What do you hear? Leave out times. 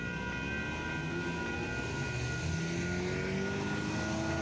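Grade-crossing warning bells ringing in a steady pulse while the tail end of an Amtrak passenger train clears the crossing.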